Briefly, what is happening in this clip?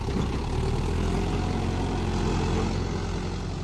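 Tractor diesel engine running steadily at a loud, even level with a deep low hum.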